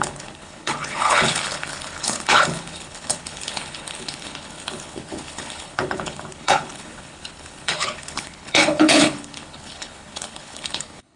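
Egg omelette frying in a pan with a light sizzle while a metal spoon scrapes and knocks against the pan several times. The sound cuts off suddenly near the end.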